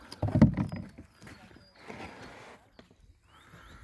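Black plastic fish tubs handled on wooden jetty planks: one heavy thump about half a second in, then lighter knocks, with water splashing as freshly released live carp stir the surface.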